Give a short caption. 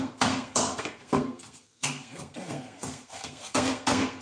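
Rapid hammer blows on wood, knocking the joints of a wooden chair frame together.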